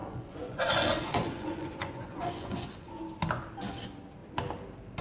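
Kitchen handling noises: a sharp clatter about a second in, then scattered lighter clicks and knocks, from metal tongs and a stainless steel pot and from crisp fried cartellate pastries being picked off a tray and set into fig syrup.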